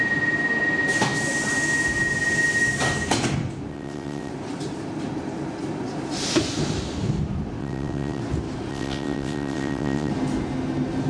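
Stockholm Metro C14 train standing at the platform with its doors open: a steady high door-closing warning tone sounds for about four seconds with a hiss of air, then stops with a sharp knock as the doors shut. A second short hiss of air follows about three seconds later over the train's steady low hum.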